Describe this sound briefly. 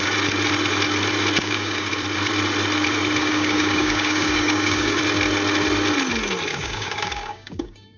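Electric blender grinding spices for baharat.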